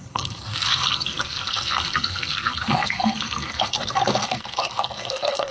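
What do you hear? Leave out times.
Water poured from a bowl into a plastic mesh strainer, splashing and draining through the holes with soaked soybean skins.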